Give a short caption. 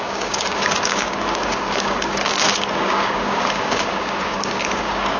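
A thin plastic disc sleeve crinkling and rustling as it is handled, with scattered sharp crackles, over a steady background hum.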